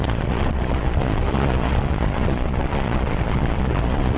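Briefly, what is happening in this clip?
Steady wind rush over the microphone from a Harley-Davidson touring motorcycle at cruising speed, with a low rumble of engine and road underneath.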